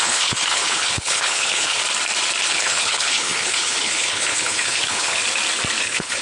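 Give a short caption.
Whole seasoned fish sizzling as it fries in hot oil in a wok, the sizzle starting abruptly as the fish goes into the oil.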